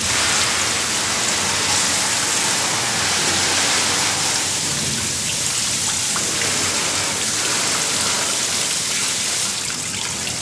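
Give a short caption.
Zinfandel grape juice running and dripping from a wine press into its collection tray.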